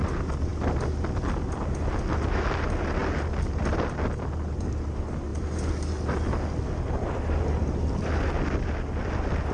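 Wind buffeting the microphone: a steady low rumble with a rushing haze above it.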